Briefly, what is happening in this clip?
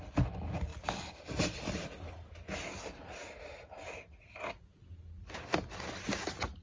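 Parcel packaging being unpacked by hand: fairly quiet, irregular rustling, crinkling and tearing, with scattered clicks and knocks.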